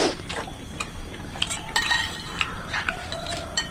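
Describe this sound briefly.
Metal spoon clinking and scraping lightly against a ceramic plate while scooping up food, a scatter of small, separate clicks.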